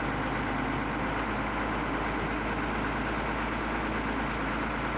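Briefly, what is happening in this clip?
Diesel engine of a 1989 Ford F800 crane truck, a Ford 6.6L six-cylinder, running steadily at idle.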